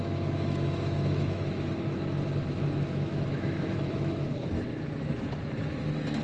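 A Caterpillar wheel loader's diesel engine running steadily, heard from inside the cab as the loader moves up to the silage face; the engine note shifts briefly about two-thirds of the way through, and there is a short knock near the end.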